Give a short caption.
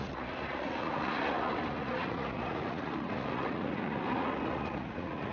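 Airbus A330-300 jet airliner climbing out after takeoff, its two turbofan engines at climb thrust giving a steady, loud jet roar.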